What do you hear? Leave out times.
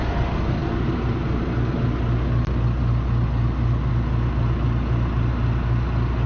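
Vehicle engine running steadily, heard from inside the cab.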